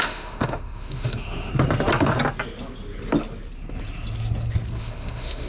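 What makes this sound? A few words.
workshop noise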